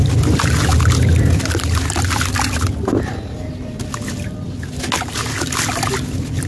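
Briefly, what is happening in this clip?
Gritty chunks crumbled by hand into a tub of water: grains and crumbs pattering and trickling into the water with a steady crunching crackle and a few sharper cracks, and water sloshing as the hands work in it.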